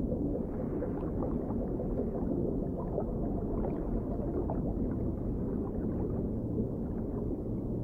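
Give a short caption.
Muffled underwater sound picked up by a submerged camera: a low, steady rumble of moving water with scattered faint ticks and clicks.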